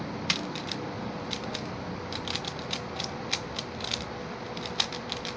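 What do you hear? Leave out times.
Stickerless 3x3 speed cube being turned fast in a speedsolve.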